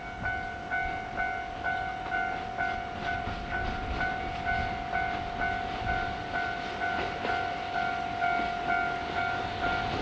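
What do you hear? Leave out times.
A train passing.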